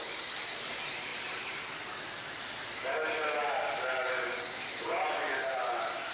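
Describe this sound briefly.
1/10-scale electric RC sprint cars racing laps, their motors giving a high whine that rises and falls again and again as the cars pass.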